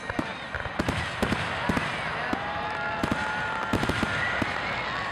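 Aerial fireworks display: frequent sharp bangs and pops over a continuous crackle, with long drawn-out whistling tones that glide slightly in pitch.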